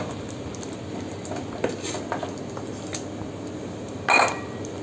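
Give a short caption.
Thick coconut-milk prawn curry bubbling and squelching in a frying pan as a wooden spatula stirs it.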